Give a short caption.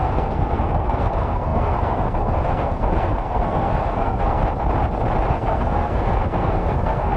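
Heavy wind noise on the microphone of a motorcycle camera at riding speed: a loud, steady rush.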